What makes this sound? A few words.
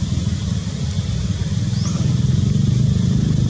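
engine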